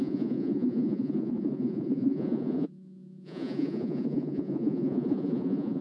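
Loud engine roar, cut off abruptly about two and a half seconds in for about half a second, then back at full level.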